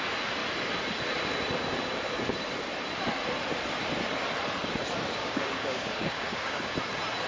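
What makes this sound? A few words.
jet airliner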